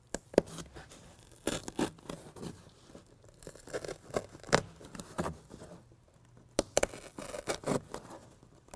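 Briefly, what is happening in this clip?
BedRug carpet-faced, foam-backed bed liner being worked by hand over the box link bolts on a truck bed sidewall: irregular short bouts of rubbing, scraping and tearing of the liner material, with brief pauses between.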